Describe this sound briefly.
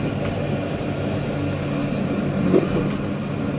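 Tram running along the line: a steady electric hum with higher whining tones that come and go, and a few sharp knocks.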